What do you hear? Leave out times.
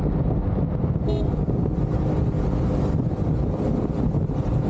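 Steady wind and road rumble on the microphone of a maxi-scooter cruising at speed, with the engine's hum running underneath.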